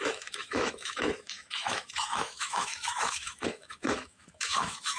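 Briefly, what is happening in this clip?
Hard, clear ice cubes bitten and crunched between the teeth: a continuous run of sharp cracks and crunches as the pieces are chewed.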